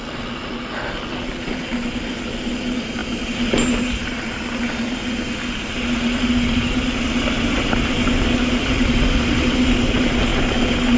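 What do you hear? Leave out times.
Mountain bike riding down a dirt trail: wind buffeting the microphone and tyre and trail noise, with a steady buzzing tone that swells and fades.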